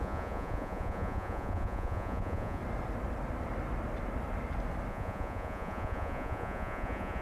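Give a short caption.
Boeing 757 jet engines on final approach and landing: a steady roar with a faint high whine that slowly falls in pitch.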